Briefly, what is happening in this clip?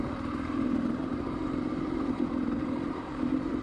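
Enduro dirt bike engine running as it is ridden over rocky singletrack, the throttle rising and falling in short surges.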